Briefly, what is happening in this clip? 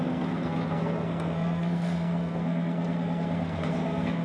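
Forklift engine running steadily under load while lifting a rolled-up tank track.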